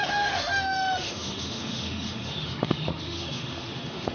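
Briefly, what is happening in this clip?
A cage full of ducklings peeping constantly, many high chirps overlapping.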